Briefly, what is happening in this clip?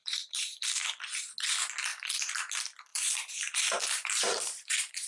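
A knife sawing through a paper-wrapped sandwich, with the wrapping paper crinkling and crackling and the bread crunching, in long runs of strokes broken by short pauses.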